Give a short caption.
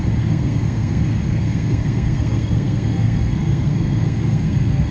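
Steady low rumble of an airliner's cabin on the ground, the jet engines idling and the air conditioning heard from inside, with faint steady high tones over it.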